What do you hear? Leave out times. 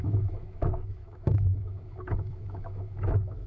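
Kayak being paddled hard through choppy water.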